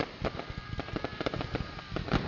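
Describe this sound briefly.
Fireworks going off in rapid succession.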